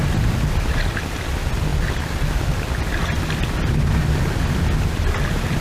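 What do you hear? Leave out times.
Sevylor inflatable kayak under way on calm water: a low rumble of wind and water on the GoPro microphone, with faint scattered splashes and drips from paddling.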